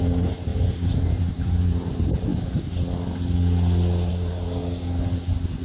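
A low, steady hum with even overtones, like a motor running, with a sharp knock about two seconds in.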